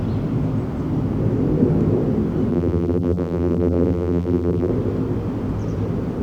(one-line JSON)
{"title": "solingen-müngsten: müngstener brückenweg - the city, the country & me: on the bank of the wupper", "date": "2011-06-18 17:31:00", "description": "strange situation: this place has really changed in recent years. what you see on the maps no longer exists. so it was difficult to find the correct position. sound of the wupper river and the nearby weir, tourists and a plane crossing the sky...\nthe city, the country & me: june 18, 2011", "latitude": "51.16", "longitude": "7.14", "altitude": "123", "timezone": "Europe/Berlin"}